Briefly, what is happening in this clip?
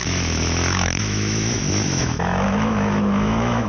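Quad bike (ATV) engines revving and accelerating hard off-road, pitch rising and falling with the throttle.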